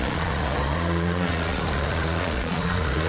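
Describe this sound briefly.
UAZ-469 off-roader's engine working hard as it pulls through deep mud, the revs climbing and dropping again and again.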